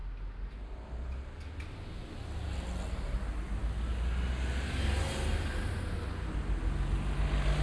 cologne, barbarossaplatz, verkehrsabfluss luxemburgerstrasse
strassen- und bahnverkehr am stärksten befahrenen platz von köln - aufnahme: morgens
soundmap nrw:
barbarossaplatz, luxermburgerstrasse, 29 September 2008, 19:35